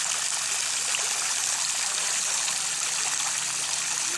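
Spray from a floating lake fountain falling back onto the water: a steady splashing hiss, with a faint low hum underneath.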